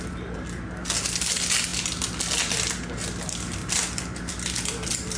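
Foil trading-card pack wrappers being torn open and crinkled by hand, in irregular runs of crinkling that are loudest from about a second in, over a low steady hum.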